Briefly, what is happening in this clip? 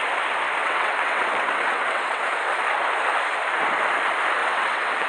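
Rough sea surf surging and breaking against shore rocks, a steady rushing wash that never lets up.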